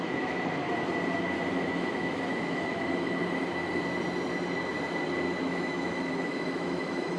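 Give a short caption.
São Paulo Metro train pulling into the station and braking to a stop, with a steady high squeal and a slowly falling whine as it slows.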